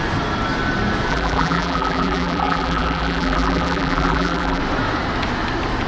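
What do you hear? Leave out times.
Steady background noise of a large hall with faint, indistinct voices in the distance, and a few small clicks.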